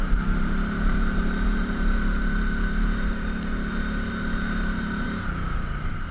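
ATV engine running steadily while riding along a trail. It eases off to a lower pitch about five seconds in, then picks up again near the end.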